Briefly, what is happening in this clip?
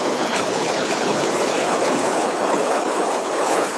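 Onboard sound of the Olympia Looping steel roller coaster at speed: a steady loud rush of wind and wheels running on the steel track.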